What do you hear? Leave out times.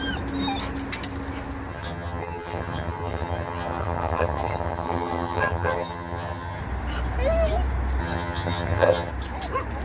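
Dogs whining and yipping in many short calls that rise and fall in pitch: an excited greeting of someone they know. A steady low rumble runs underneath.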